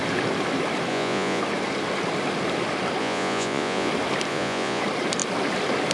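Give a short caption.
Shallow stream running over stones: a steady rush of water, with a few faint clicks scattered through it.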